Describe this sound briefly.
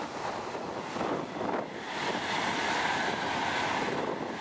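Taiwan High Speed Rail 700T high-speed trains passing at speed: a steady rushing noise, with wind buffeting the microphone.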